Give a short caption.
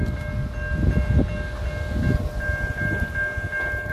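Railway level-crossing warning bell ringing, a steady high tone, over an uneven low rumble.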